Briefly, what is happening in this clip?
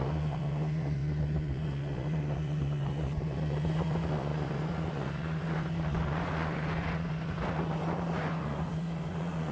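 Small speedboat's engine running steadily at speed, with water rushing past the hull and wind buffeting the microphone.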